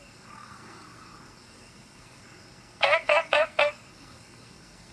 樹蛙亭, Puli Township - Frogs chirping
Frogs chirping
Zoom H2n MS+XY